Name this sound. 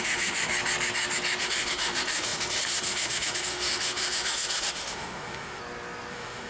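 sandpaper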